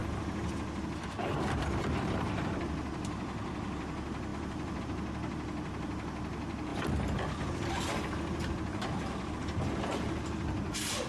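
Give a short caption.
Natural-gas automated side-loader garbage truck running, its air brakes hissing sharply several times.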